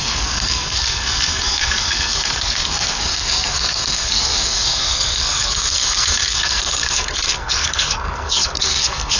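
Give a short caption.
Aerosol spray paint can hissing in long and short bursts, broken by brief pauses, as paint is sprayed onto a wall.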